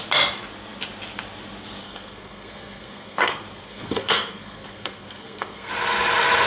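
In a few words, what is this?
hammer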